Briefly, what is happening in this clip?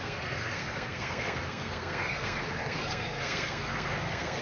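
A large troop of long-tailed macaques chattering and squealing as a mass, a dense din of overlapping calls.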